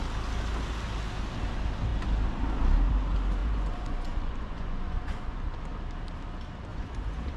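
Road traffic: a motor vehicle passing close by on the street, its rumble swelling to a peak around the middle and then easing off.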